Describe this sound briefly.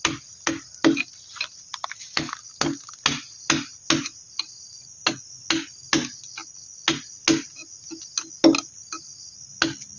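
Carving chisel struck by repeated hammer blows, cutting into Bornean ironwood (ulin).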